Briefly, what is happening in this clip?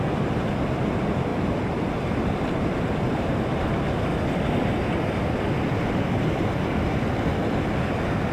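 Loud, steady rush of river whitewater running through rapids.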